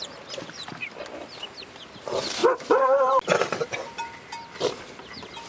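Domestic chickens: a run of short, high, falling peeps, with one louder wavering call about two and a half seconds in.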